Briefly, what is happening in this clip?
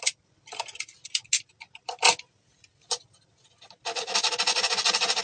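A snap-off utility knife clicking several times.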